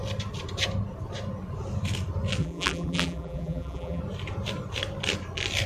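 Sharp utility-knife (cutter) blade shaving thick callused skin off the sole of a foot: a string of short, irregular scraping strokes.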